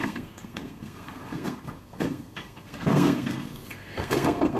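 A plastic figure box being moved on a wooden table: soft handling rustle, then one loud thump about three seconds in.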